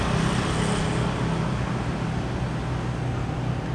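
A vehicle engine running steadily, with road and wind noise, heard from a moving vehicle.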